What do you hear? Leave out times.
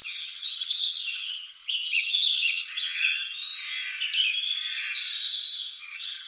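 An outdoor chorus of high chirping and trilling calls, uneven and swelling and fading, with short rising and falling chirps on top.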